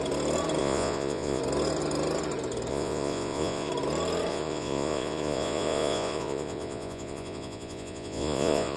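Leaf blower running, its engine speed rising and falling as the throttle is worked. It dips near the end, then revs back up, blowing loose dirt off landscape fabric.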